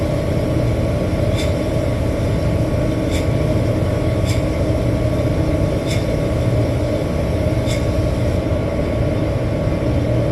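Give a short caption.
Steady mechanical roar of a paint spray booth and spray rig while a spray gun is in use.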